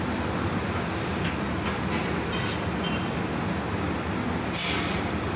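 Steady din of a metal fabrication and welding shop's machinery, with a brief loud hiss about four and a half seconds in.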